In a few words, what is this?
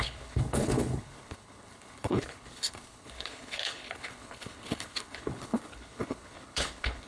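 metal ring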